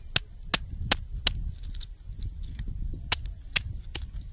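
A stone striking a snail shell resting on another rock, cracking it: a run of six sharp knocks at about two and a half a second, a pause of nearly two seconds, then four more.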